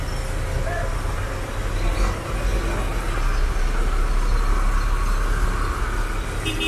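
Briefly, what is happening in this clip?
Street traffic with engines running, and vehicle horns honking.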